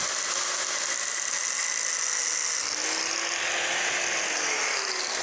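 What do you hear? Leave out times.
Angle grinder running steadily, its disc grinding at the seized metal pipe fitting on a car's air-conditioning condenser to free it.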